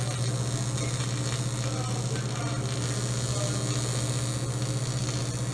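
TIG welding arc buzzing steadily with a hiss as a bead is laid on a metal intercooler pipe joint.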